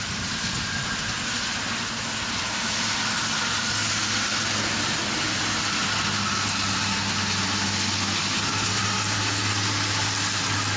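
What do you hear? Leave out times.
Intercity coach bus passing at speed on a wet toll road.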